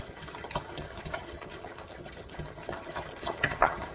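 Spatula stirring thick hot-process shave soap paste in a small ceramic crock pot, the soap close to vaseline stage: irregular soft squelches and small clicks, loudest a little before the end.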